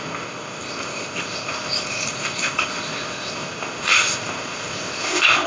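Two short, sharp clicks about a second and a half apart, the second louder, as a folded cloth strip is handled and laid flat; otherwise a faint hush.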